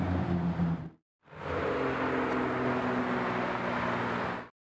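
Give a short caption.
Supercar engines in a string of short clips separated by abrupt cuts. First a Lamborghini Aventador's V12 accelerates past.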